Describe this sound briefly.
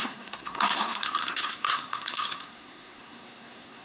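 Hollow plastic treat ball with dry treats inside, rattling and clicking as a cat pushes it with its nose across a tiled floor.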